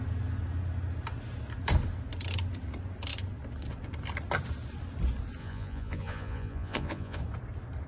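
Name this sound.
socket set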